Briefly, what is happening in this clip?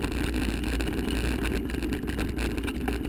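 Wind buffeting a Polaroid XS100 action camera's microphone during a mountain bike ride on dirt singletrack, with tyre noise and rattles and knocks from the bike over the trail.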